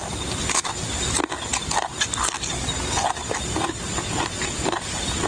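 Close-up chewing and mouth smacking of a person eating, a steady run of wet clicks and smacks.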